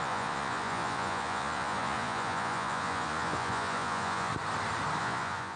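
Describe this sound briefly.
Steady hiss of light rain falling on foliage, with a couple of faint ticks later on.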